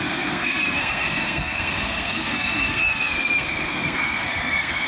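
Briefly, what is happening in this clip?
Twin Pratt & Whitney Canada PW545 turbofans of a Cessna Citation Excel (560XL) business jet whining as it taxis.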